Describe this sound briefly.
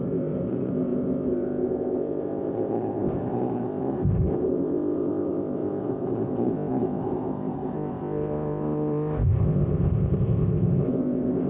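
2019 Yamaha MT-09's inline three-cylinder engine through an Akrapovic carbon full exhaust system with no dB killer.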